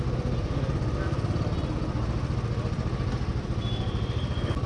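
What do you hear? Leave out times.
Single-cylinder motorcycle engine running steadily under the rider, with wind and road rumble. Brief horn toots from surrounding traffic sound several times.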